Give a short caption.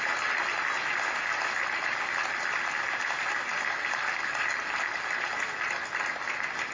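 Ballpark crowd applauding steadily, for an injured player being helped off the field.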